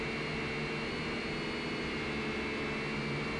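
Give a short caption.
Syma X5C quadcopter's four small electric motors and propellers whining loudly and steadily up close, the pitch wavering slightly as the drone hovers and shifts position.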